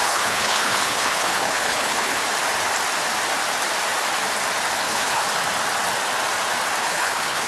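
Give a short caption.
Heavy tropical rain falling steadily.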